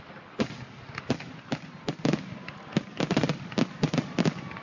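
Aerial fireworks shells bursting overhead in a string of sharp bangs at irregular intervals, coming thick and fast from about three seconds in.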